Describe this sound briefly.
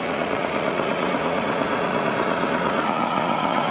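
Simulated truck diesel engine sound from a radio-controlled scale truck's sound module, running steadily and growing louder as the truck approaches.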